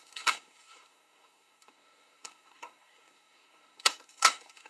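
Sharp clicks and snaps of hand pliers gripping and working at the neck and deflection yoke of a CRT picture tube. They come in three pairs, each pair about half a second apart, the loudest near the start and about four seconds in.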